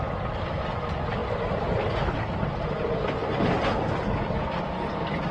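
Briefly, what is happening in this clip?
Steady drone of a fishing boat's machinery running, with a faint hum, while the boat sits at anchor for squid jigging.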